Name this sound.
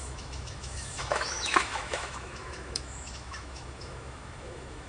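fish splash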